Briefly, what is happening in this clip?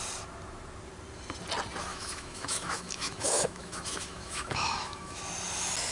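Close-up eating sounds from a person eating: small mouth clicks and soft breaths.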